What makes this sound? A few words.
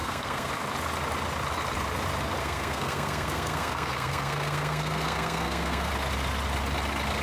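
bus engine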